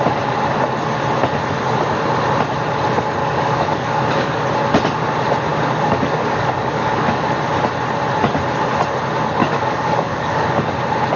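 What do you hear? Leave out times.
KiHa 40 diesel railcar running along the line, its wheels clicking over rail joints, with the steady drone of the diesel engine and a steady whine.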